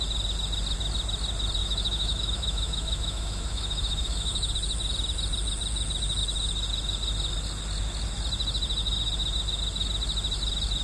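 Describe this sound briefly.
Night insects, crickets among them, chirping in a grassy field.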